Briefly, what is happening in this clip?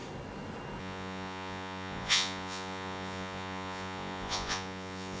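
Rocker switches on an LED light bar's control box clicking as they are pressed.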